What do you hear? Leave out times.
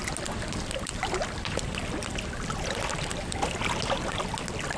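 Wood fire burning: logs crackling with frequent irregular sharp pops, a few much louder than the rest, over a steady soft hiss of the flames.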